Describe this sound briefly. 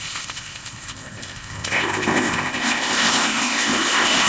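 Long-reach demolition excavator tearing into a concrete building: crunching, cracking and clattering of breaking concrete and falling rubble.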